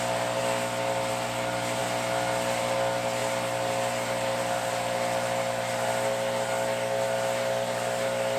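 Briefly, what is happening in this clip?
Stihl BR 800 C backpack blower's two-stroke engine running steadily at full throttle, with air rushing from the nozzle.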